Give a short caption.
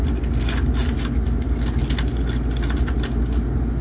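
Small hard-plastic toy parts clicking and rattling in the hands.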